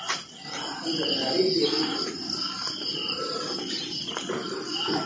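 Crickets or similar insects chirring steadily at a high pitch, with faint distant voices underneath.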